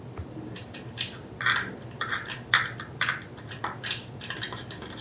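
Small metal nut and washer being spun on by hand onto the bolt through a steel horn-mount bracket: a quick, irregular run of light metallic clicks and rattles, starting about a second in.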